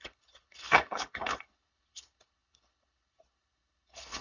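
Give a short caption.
A deck of tarot cards being shuffled and handled: three rustling bursts of sliding cards, with a few soft clicks between them.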